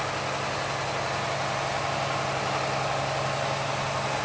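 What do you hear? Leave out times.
John Deere 7310R tractor's diesel engine running steadily under load while pulling a seven-furrow reversible plough through stubble. It grows gradually louder as the tractor draws near.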